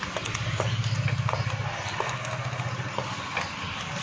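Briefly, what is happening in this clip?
Budgerigars' beaks nibbling and crunching a hand-held biscuit.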